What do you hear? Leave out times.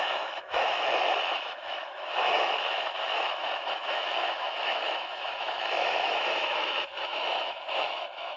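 A weather alert radio's speaker plays the WXK22 NOAA Weather Radio broadcast of a severe thunderstorm warning, heard as heavy, fluctuating static.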